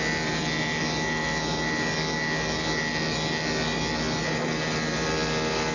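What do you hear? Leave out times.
Corded electric dog-grooming clippers running steadily, their blade shaving close through a dog's coat with a constant motor hum.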